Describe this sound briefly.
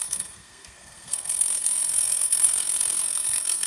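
Power tool working the brownstone facade from the scaffold, chipping away the stone.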